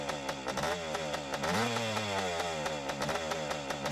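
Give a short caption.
Honda CR250M Elsinore's 250 cc two-stroke single-cylinder engine running.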